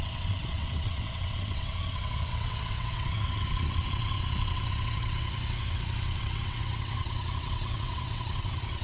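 2016 Yamaha FJ-09's 847 cc inline-three engine idling steadily.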